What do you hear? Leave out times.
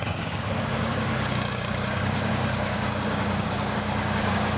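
A motor running steadily with a noisy hum.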